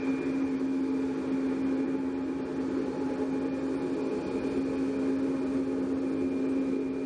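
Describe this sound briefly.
Cessna Caravan's single turboprop engine running at low taxi power, a steady whine over a hum.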